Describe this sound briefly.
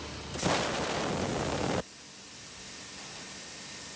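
MX700-1200 semi-automatic vacuum forming machine running through two forming cycles: long bursts of air hiss and sharp clanks of moving mould and frame parts.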